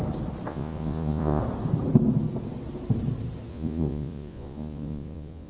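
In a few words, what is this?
rumbling noise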